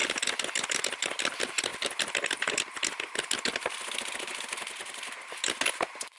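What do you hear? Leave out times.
Abrasive pad pressed against a steel rod spinning in a metal lathe, polishing it.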